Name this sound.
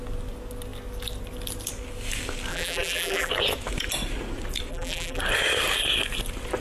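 prawn shell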